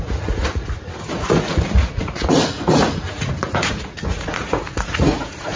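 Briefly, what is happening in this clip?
Hot umu cooking stones knocking and clattering against each other as they are moved and piled, a series of irregular sharp knocks.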